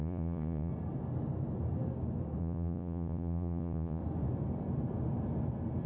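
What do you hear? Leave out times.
Steady cabin noise inside an Embraer 145 regional jet on approach with flaps extended: a low rumble of airflow and the rear-mounted Rolls-Royce AE3007 turbofans, with faint steady high tones above it.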